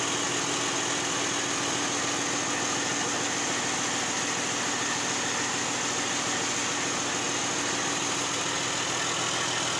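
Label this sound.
diesel engine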